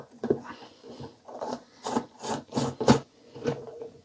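Phillips screwdriver turning screws out of a desktop computer's sheet-metal drive bracket: a series of short scraping clicks, several a second at times.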